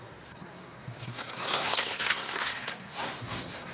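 A trading-card pack wrapper being torn open and crinkled by hand: a crinkling, tearing rustle that starts about a second in, is loudest through the middle, and ends with a short crackle.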